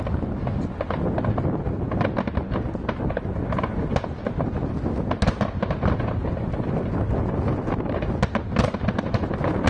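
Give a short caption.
Fireworks display: a continuous barrage of bangs and crackles from shells bursting close together, over a steady low rumble.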